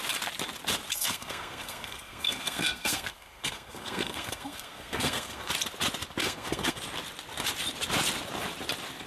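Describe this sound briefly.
Heavy canvas of a Tomount bell tent being handled during pitching: fabric rustling and scraping with irregular sharp crunches and knocks, mixed with footsteps crunching in snow.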